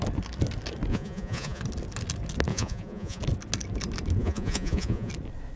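Adjustable wrench turning a threaded iron pipe elbow on a brass ball valve: a quick, irregular run of small metallic clicks and scrapes from the wrench and fittings, stopping shortly before the end.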